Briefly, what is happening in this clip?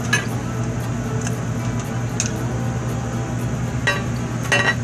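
Aluminium burner head and burner tube of an RV propane stove being handled and lifted out, giving a handful of sharp metallic clinks and taps against the stove's sheet-metal pan.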